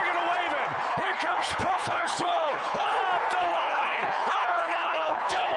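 Stadium crowd noise from a baseball TV broadcast: a steady, dense babble of many voices shouting, with scattered sharp claps, as runners score on a hit.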